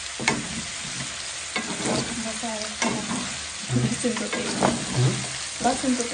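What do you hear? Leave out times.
Pork and potato pieces sizzling as they fry in a pan, stirred with a spatula that scrapes and knocks against the pan many times.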